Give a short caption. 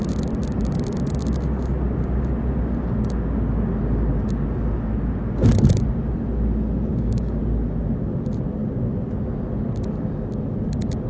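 Car's turn indicator ticking evenly inside the cabin while the car waits at the lights.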